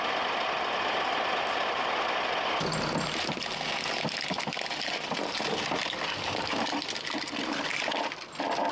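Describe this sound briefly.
Truck engines idling steadily, with indistinct voices.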